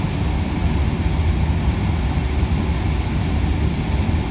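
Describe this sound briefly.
Steady low drone inside the cab of a Volvo FH 500 truck cruising at motorway speed: its 13-litre straight-six diesel running under even load, mixed with tyre and wind noise.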